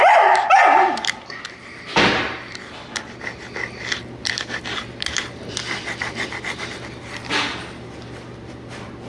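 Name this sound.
dog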